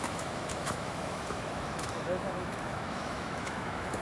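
Steady rush of a mountain waterfall, with a few light clicks and a brief faint voice about two seconds in.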